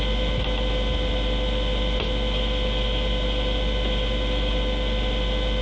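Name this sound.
electrical hum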